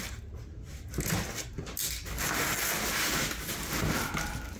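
Scissors scraping and cutting through packing tape on a cardboard box, with rustling of the cardboard and a sharp tap about four seconds in.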